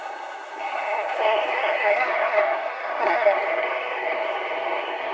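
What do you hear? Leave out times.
Diesel locomotive horn blowing the grade-crossing pattern: two long blasts, a short one and a long one, over a steady tone that starts before the first blast.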